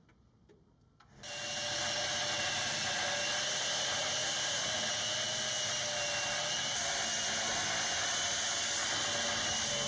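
Corded angle grinder with a cut-off wheel cutting into the metal wing skin of a KC-135 Stratotanker. It starts about one and a half seconds in and then runs steadily.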